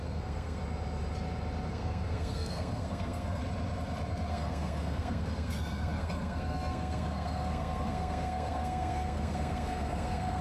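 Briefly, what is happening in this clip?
Pacific National grain train with diesel-electric locomotives G524 and XR552 passing slowly, a steady low engine rumble that grows louder as it approaches.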